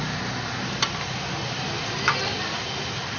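Steady room hum with two short, sharp clicks, about a second and about two seconds in, from the handsaw being handled.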